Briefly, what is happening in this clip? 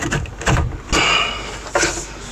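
Handling sounds of boiler pipework and a retaining clip being worked into place at the heat exchanger's pipe joint: irregular small clicks and knocks with a few short scrapes.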